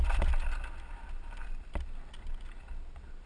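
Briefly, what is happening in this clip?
Mountain bike rolling down a rocky dirt trail: tyres crunching over gravel and stones, with a low rumble of wind and vibration on the handlebar-mounted camera.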